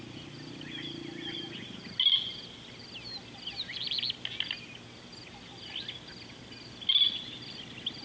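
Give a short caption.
Birds chirping and calling in the open.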